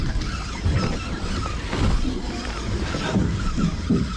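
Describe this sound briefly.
Steady low rumbling noise aboard a small fishing boat at sea, broken by irregular short knocks.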